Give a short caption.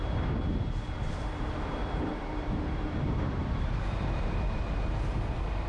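CLAAS Axion 930 tractor's six-cylinder diesel engine running steadily.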